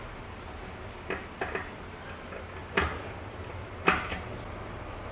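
Hands working at a wooden cabinet door while fitting its bar handle: a few light clicks and knocks, the two loudest about three and four seconds in.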